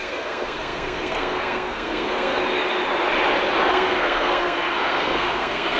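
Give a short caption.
An Airbus A400M's four Europrop TP400-D6 turboprop engines with their eight-bladed propellers, heard in flight as the airlifter passes. The sound grows steadily louder as it comes nearer: a steady propeller tone over a rushing engine noise.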